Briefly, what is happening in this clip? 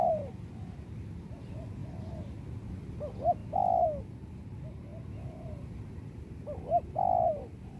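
Spotted dove cooing.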